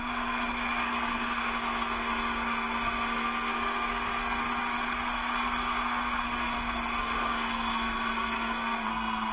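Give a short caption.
2013 Yamaha YZF-R6's inline-four engine running steadily at road speed, with wind and road noise.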